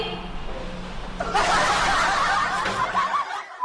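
Snickering laughter over a rushing noise that starts about one and a half seconds in. Just before the end a steady beep tone begins.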